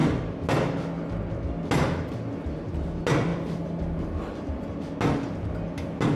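A hammer tapping a steel hardtail section onto a cut motorcycle frame to seat its slugs in the frame tubes. There are about seven sharp taps at uneven intervals, each ringing briefly.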